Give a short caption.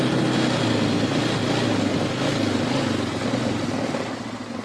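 Four-wheeler (ATV) engine under way, heard from the rider's seat: it speeds up with its pitch rising and falling through the gears, over a steady rush of noise.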